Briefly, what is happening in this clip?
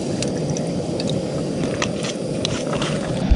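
Scattered light clinks of chopsticks and a metal mess tin.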